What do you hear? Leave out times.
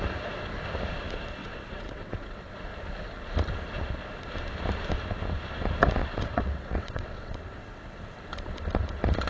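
Mountain bike ridden fast down a dirt trail, heard from a camera on the bike or rider: tyres rolling over dirt and stones, with frequent sharp rattles and knocks from the bike over bumps and a steady rumble of wind on the microphone. The knocking comes in heavier bursts over a few rougher patches.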